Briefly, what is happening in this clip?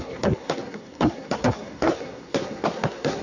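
Aerial fireworks bursting.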